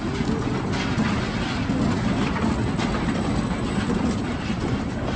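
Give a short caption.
Cars of a kiddie amusement ride rumbling and clattering as they run around their circular track.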